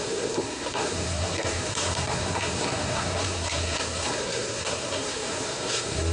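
Irregular light clicks and taps of small hand tools against the plastic flash-head parts of a camera flash during bench repair, over a steady low hum.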